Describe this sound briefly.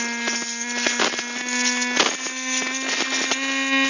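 A steady low buzz, wavering slightly in pitch, runs throughout, with frequent sharp clicks and rattles as a stiff wire is handled around the tractor's battery.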